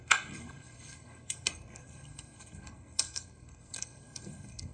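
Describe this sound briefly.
Irregular clicks, clinks and knocks of metal clips, buckles and webbing being handled against a scuba cylinder while it is rigged for sidemount.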